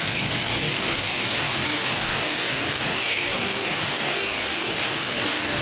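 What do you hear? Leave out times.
Heavy monsoon downpour: a steady, dense hiss of rain falling on flat concrete rooftops, with a few sharp taps of nearby drops.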